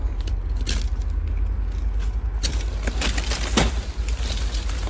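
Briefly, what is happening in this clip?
Sharp snaps and crackles of twigs and leaves.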